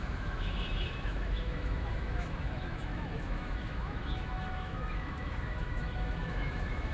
Xining S. Rd., Wanhua Dist., Taipei City - The side of the road
The side of the road, Traffic Noise, Pedestrian, Binaural recordings, Sony PCM D50 + Soundman OKM II, ( Sound and Taiwan - Taiwan SoundMap project / SoundMap20121115-12 )
Taipei City, Taiwan, 15 November 2012